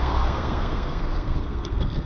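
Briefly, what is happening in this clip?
Steady wind and road rumble from a handlebar-mounted camera on a moving road bike.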